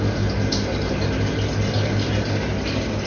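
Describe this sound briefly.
Air-driven sponge filter in an aquarium bubbling steadily, with small bubble pops and trickling over a steady low hum.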